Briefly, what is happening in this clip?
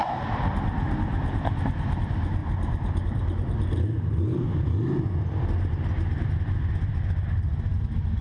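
Chevrolet 454 SS pickup's big-block V8 driving past and revving.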